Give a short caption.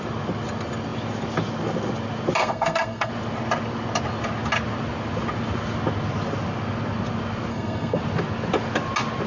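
Hand work on a golf cart engine: small metal parts and tools clinking and knocking as the carburetor is fitted back in.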